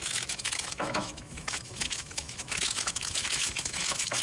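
Foil wrapper of a Pokémon 151 booster pack crinkling as it is snipped open with scissors and the cards are slid out, a quick run of sharp crackles.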